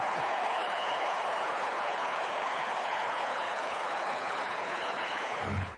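Stadium crowd cheering and applauding a goal, a steady roar with some whistling in it. A low thump comes just before it cuts off suddenly near the end.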